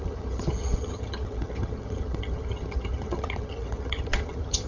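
A person chewing a mouthful of Charleston Chew, a soft chocolate-covered vanilla nougat bar: faint, scattered mouth clicks. A few sharper rustles near the end.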